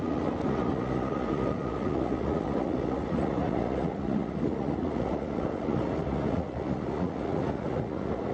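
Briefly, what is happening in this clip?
Indian Railways express train's blue passenger coaches running past at speed: a steady, loud rumble with the wheels clattering over the rail joints.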